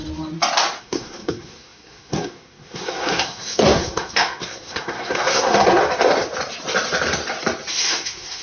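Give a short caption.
Fingerboard clattering on cardboard ramps: irregular sharp clicks and knocks as the little board's deck and wheels hit and land on the ramps and table, with light rolling and scraping between.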